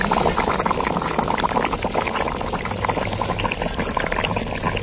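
Egg curry boiling in a large metal pan, a steady fizz of many small bubbling pops.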